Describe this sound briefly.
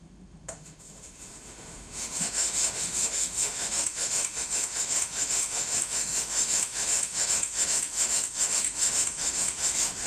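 Steel tanto blade being hand-sharpened on a wet whetstone.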